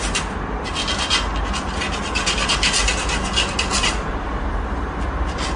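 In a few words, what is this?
handling noise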